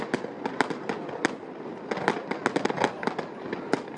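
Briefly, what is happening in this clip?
Fireworks display.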